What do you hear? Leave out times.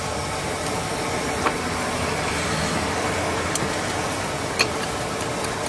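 Steady road traffic noise with a low rumble, broken by a few sharp clinks of a wire noodle strainer and chopsticks against bowls.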